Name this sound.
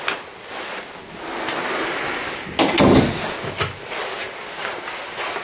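thump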